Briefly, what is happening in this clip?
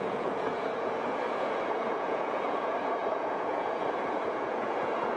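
Train running on the rails.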